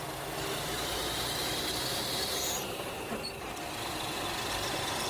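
Diesel truck engine running steadily as the truck drives along, heard from inside the cab, with a thin steady high whine over the engine drone.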